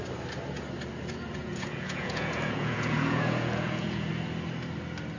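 A motor vehicle's engine running nearby, growing louder to a peak about two and a half seconds in and then fading. Faint sharp clicks come through it as the chainsaw's chain and bar are handled.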